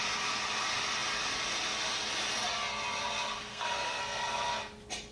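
Vehicle engine and road noise from a training film, heard through the room's loudspeakers, running steadily for about five seconds and then dropping away, with a single sharp click near the end.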